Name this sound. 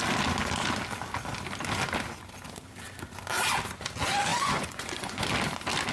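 plastic bag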